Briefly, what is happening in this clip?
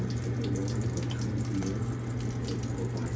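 Water running steadily from a tap into a sink, with a constant low hum underneath.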